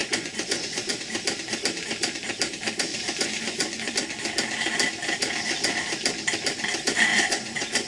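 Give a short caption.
Model steam beam engine running on live steam: a fast, steady ticking clatter of exhaust beats and moving parts.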